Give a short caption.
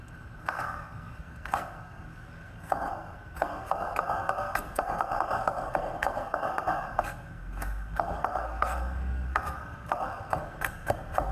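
Rectangular cleaver chopping garlic cloves on a wooden cutting board.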